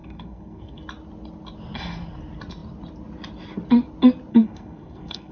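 Soft chewing of egg-yolk mooncake with small wet mouth clicks, then three short closed-mouth "mm" hums of enjoyment about three and a half seconds in.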